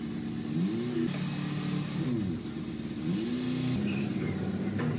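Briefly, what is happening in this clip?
An engine running in the background, its pitch rising and falling several times as it revs.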